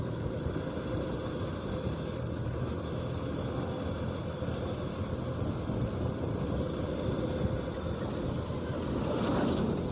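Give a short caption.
Motorcycle riding along at steady speed: its engine running under wind and road noise.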